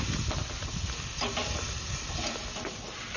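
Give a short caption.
Flap steak sizzling over hot coals on a Weber charcoal grill, with sharp clicks of metal tongs against the grate as the meat is lifted off.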